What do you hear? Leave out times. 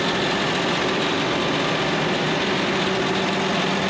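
Caterpillar C18 turbocharged inline-six diesel in an industrial generator set running at a steady speed.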